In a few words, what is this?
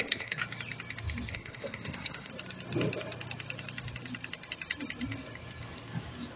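paint bottle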